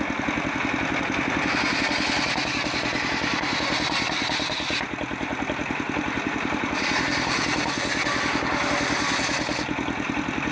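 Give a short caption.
Large mill circular saw running steadily and ripping a mahogany log.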